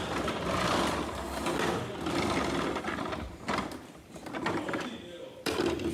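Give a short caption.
Plastic toy fire trucks being handled: rustling and clattering as a toy ladder is swung and raised, with a few sharp clicks and knocks.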